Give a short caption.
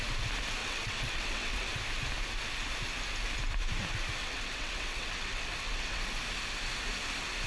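Underground river in a cave passage: a steady rush of flowing water, with irregular low thumps and knocks close by.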